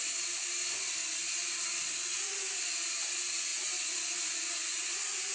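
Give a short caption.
Eachine H8C mini quadcopter's motors and propellers buzzing steadily as it hovers and flies, the pitch wavering a little as the throttle changes.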